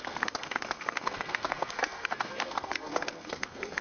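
Spectators clapping and applauding after a goal, with many separate hand claps and crowd voices mixed in.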